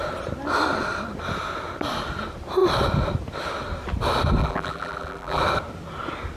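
A person breathing audibly close to the microphone, a breath about every second, with a couple of low thumps about two and a half and four seconds in.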